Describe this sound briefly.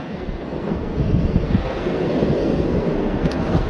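Surf breaking and washing over a rock shoreline, with wind buffeting the microphone.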